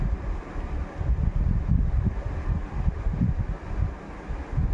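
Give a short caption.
Low, gusty rumble of moving air buffeting the microphone, swelling and fading irregularly.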